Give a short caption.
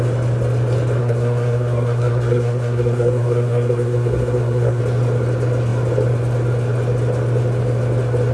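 Steady low mechanical hum, with fainter scrubbing of a toothbrush on teeth.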